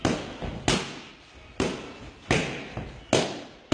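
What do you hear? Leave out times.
Punches from boxing gloves smacking into the coach's pads in pad work: about ten sharp, irregularly spaced hits, each echoing briefly in a large gym hall.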